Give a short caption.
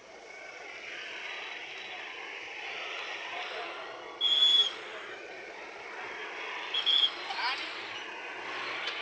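Steady road traffic noise from passing cars and motorcycles.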